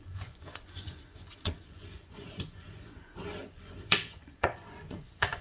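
Sheet of patterned paper being pressed and smoothed down by hand onto cardstock on a wooden tabletop: soft rubbing and rustling of the paper, broken by a few short sharp taps and clicks, the loudest about four and four and a half seconds in.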